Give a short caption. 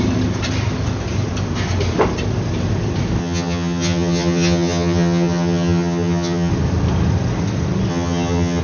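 Steady low rumble of road traffic, with a handful of sharp clicks and clinks as chrome crash-guard tubes and tape are handled.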